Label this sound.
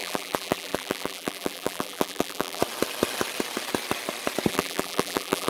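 firework cake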